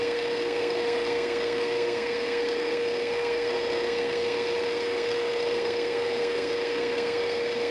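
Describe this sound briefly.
Intorex CI 1500 hydraulic copy lathe turning a wooden baseball bat blank, its cutter tracking slowly along the spinning billet: a steady machine whine with an even hiss of cutting over it, unbroken throughout.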